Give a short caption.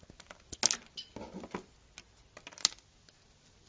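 A knife blade cutting into a bar of dry soap.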